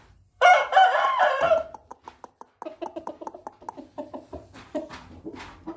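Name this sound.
chicken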